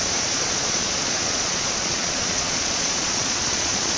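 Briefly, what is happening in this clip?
Shallow cascades of water rushing over travertine terraces.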